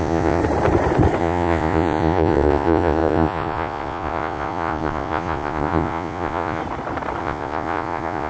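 Road noise from a moving car with wind buffeting the microphone: a steady rumble with frequent crackling clicks, louder in the first few seconds.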